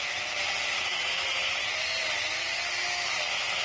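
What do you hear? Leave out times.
Corded angle grinder fitted with a chain-saw attachment, running and cutting through a mango branch, its motor whine wavering as the load changes.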